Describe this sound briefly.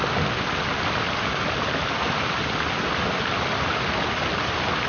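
Steady rushing of a small river's current flowing over a shallow, rippling stretch.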